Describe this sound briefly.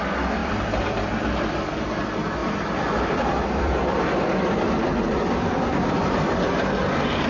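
Lima HO-scale model locomotive running along the track.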